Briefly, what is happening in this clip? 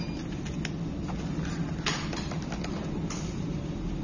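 Fast-food restaurant room tone.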